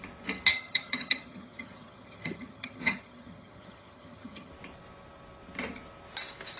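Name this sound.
wrench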